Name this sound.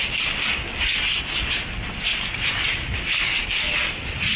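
footsteps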